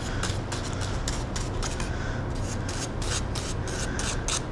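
Rubber cement brush rubbing in a quick run of short, soft scratchy strokes, about four a second, as the cement is spread on blue foam.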